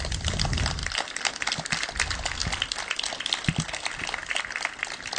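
Crowd applauding: many hands clapping in a dense patter that dies down near the end.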